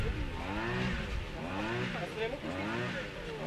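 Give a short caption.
An engine runs throughout.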